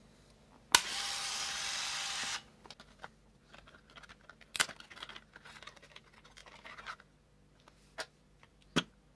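Leica AF-C1 compact film camera: a click, then its small film-transport motor whirs steadily for about a second and a half. Scattered clicks and rustles of handling follow.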